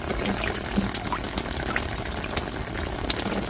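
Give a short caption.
Steady rain falling, with many separate drops ticking over an even hiss.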